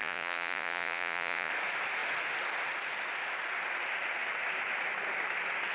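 Spectators applauding steadily.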